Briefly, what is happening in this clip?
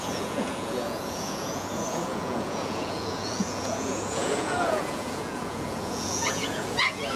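1/10-scale electric touring cars with 17.5-turn brushless motors racing round the circuit: high motor whines rise in pitch again and again as the cars accelerate out of the corners, over a steady background hiss.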